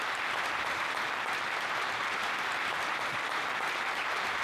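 An audience applauding: many hands clapping in a steady, dense patter.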